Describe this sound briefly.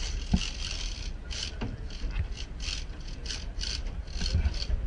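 Multi-axle RC rock crawler climbing a slatted wooden ramp: its tires rub and scrape over the wood slats, and its electric drivetrain whirs in many short, irregular bursts as the throttle is worked.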